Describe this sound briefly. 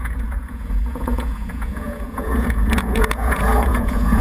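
Wind buffeting the microphone in a low, gusting rumble over water rushing and splashing along the hull of a J80 racing sailboat sailing fast and heeled in a strong breeze. Irregular sharp knocks come through the rush.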